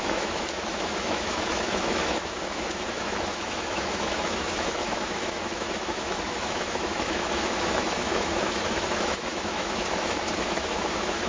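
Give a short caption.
Heavy rain pouring down steadily onto a river, an even unbroken hiss of a downpour.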